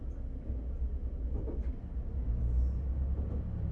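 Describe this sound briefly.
Diesel railcar of the Akita Nairiku Jukan Railway running along the line, heard from inside the car.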